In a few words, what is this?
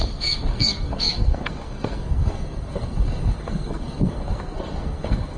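bird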